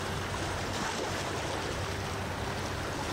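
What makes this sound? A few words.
waves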